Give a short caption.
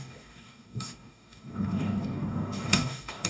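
A bare hand mixing cooked ground beef with chopped carrot, onion and garlic in a glass bowl: soft squishing and rustling in three stretches, with several sharp clinks against the glass.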